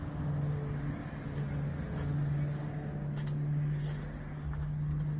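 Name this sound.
vehicle engine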